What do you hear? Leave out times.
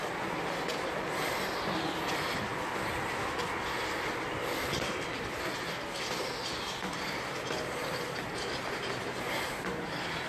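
Footsteps on a metal spiral staircase: irregular faint knocks of shoes on the steel treads over a steady background hiss.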